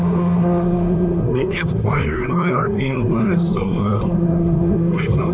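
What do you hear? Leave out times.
Nissan 350Z's 3.5-litre V6 droning loudly through the cabin at freeway cruise.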